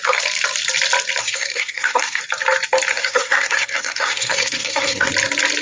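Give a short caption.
Sliced onions sizzling in hot oil in a kadai, a dense, steady crackle of fine pops, as the golden-fried onions are scooped out with a slotted spoon. A faint steady hum sits underneath.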